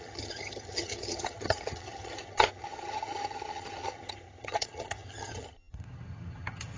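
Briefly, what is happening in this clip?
Water sloshing and splashing as a whole carp is washed by hand in a plastic basin and rinsed at a stainless steel sink, with light wet knocks and clicks of handling.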